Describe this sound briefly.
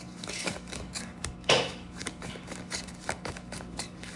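A tarot deck shuffled overhand from hand to hand.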